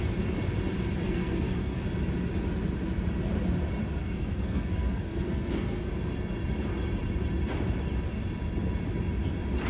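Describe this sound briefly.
Freight train of covered hopper cars rolling past at a grade crossing: a steady rumble of steel wheels on the rails.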